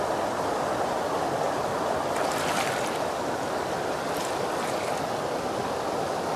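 Steady rush of shallow floodwater flowing past, with a few light splashes from legs wading through it about two and four seconds in.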